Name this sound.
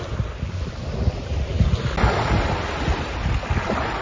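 ocean waves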